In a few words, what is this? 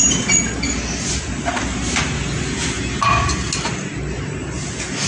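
microwave oven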